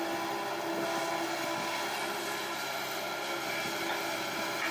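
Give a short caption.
Komatsu PC160 excavator's diesel engine running steadily while the bucket digs.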